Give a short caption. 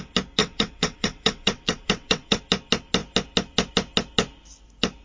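Small brass hammer tapping copper wire on a steel bench block.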